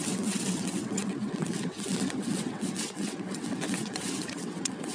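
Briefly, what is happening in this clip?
A car driving, heard from inside the cabin through a phone's microphone: a steady engine and tyre hum, with frequent small clicks and rattles throughout.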